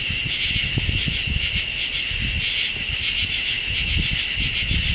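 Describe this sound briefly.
Night chorus of crickets and other insects.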